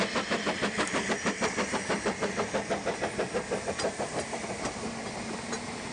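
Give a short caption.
Two narrow-gauge steam locomotives, a small saddle-tank engine piloting a double-Fairlie, pulling away with a train.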